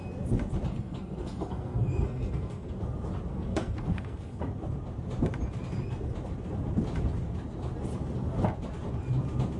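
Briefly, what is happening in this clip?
A narrow-gauge train hauled by Welsh Highland Railway's NG G16 Beyer-Garratt articulated steam locomotive No. 138 rolling past, a steady low rumble with frequent sharp clicks of the wheels over the rails.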